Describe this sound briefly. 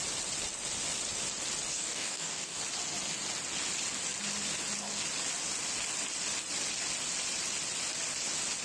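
Heavy rain pouring steadily onto a wet paved street: a dense, even hiss of drops splashing on the surface.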